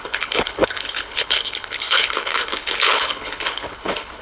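Crinkly wrapper of a 2017 Topps baseball card pack being handled and torn open: a run of irregular crackling rustles, densest and loudest about two to three seconds in, with one last crackle near the end.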